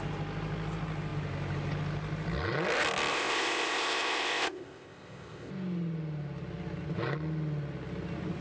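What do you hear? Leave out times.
Dodge Challenger SRT Hellcat's supercharged 6.2-litre V8 idling at the exhaust.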